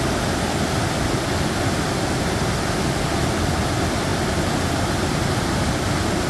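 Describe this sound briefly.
Water pouring over a low river dam and churning white below it: a steady, even rushing.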